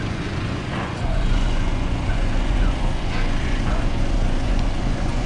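A steady low hum that gets deeper and louder about a second in and then holds, under faint background voices.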